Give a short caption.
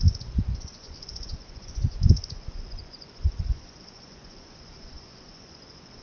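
Insects trilling in the bush.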